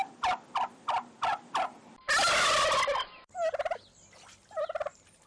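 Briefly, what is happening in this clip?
Domestic turkeys calling.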